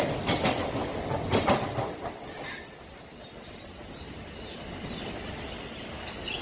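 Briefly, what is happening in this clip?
An MRT train passing close on an elevated track.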